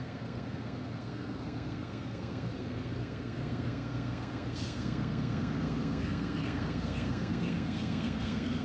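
Caterpillar-engined ZCU-30 diesel locomotive running under power as it pulls a passenger train slowly out of the station. A steady low engine sound grows louder from about halfway through as the locomotive draws nearer, with a short hiss about halfway through.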